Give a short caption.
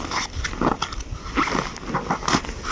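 Tent fabric rustling and packed snow crunching under boots in irregular bursts, as a folded PolarBird Family TF pop-up ice-fishing tent is pulled open.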